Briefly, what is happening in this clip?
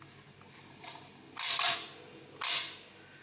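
Shutter of a Kodak No. 2A Beau Brownie box camera being fired, sharp mechanical clicks.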